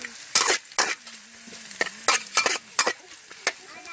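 Metal wok spatula scraping and clacking against an aluminium wok while chopped garlic and chilli are stir-fried in oil, with a light sizzle underneath. The strokes come irregularly, about a dozen in uneven clusters.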